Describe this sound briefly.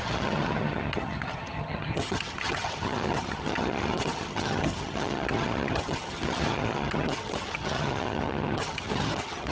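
Fireworks display: aerial shells bursting in a rapid, irregular series of sharp bangs over a continuous wash of noise.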